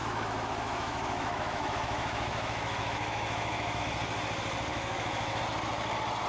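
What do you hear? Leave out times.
Walking tractor's single-cylinder diesel engine running steadily with a fast, even beat while it is driven over spread rice straw.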